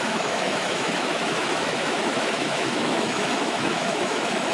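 Industrial meat-processing machine running: a loud, steady, even noise that does not change.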